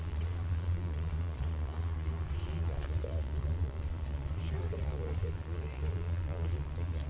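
Indistinct voices, too distant to make out, over a steady low rumble.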